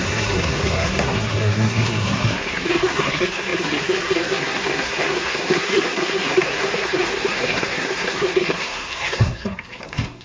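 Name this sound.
water tap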